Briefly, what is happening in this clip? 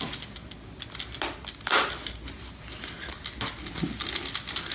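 Microfiber cloth faintly rubbing and scratching over a plastic camera body as it is wiped down.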